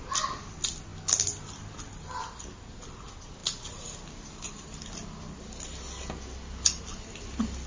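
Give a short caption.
Close-miked eating: chewing with a dozen or so sharp, irregular crunches and mouth clicks as rice, curry and crisp fried papad are eaten by hand. A faint steady low hum runs underneath.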